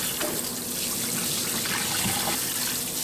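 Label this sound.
kitchen tap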